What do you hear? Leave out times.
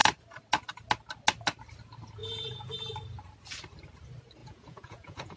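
Irregular small clicks and taps of a thin metal pry tool against the laptop's plastic case and ribbon-cable connector latches as the connectors are unlatched.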